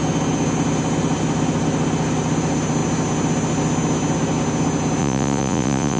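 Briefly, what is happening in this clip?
Candy front-loading washing machine in its spin cycle: a steady motor and drum hum with constant whine tones, holding one speed throughout.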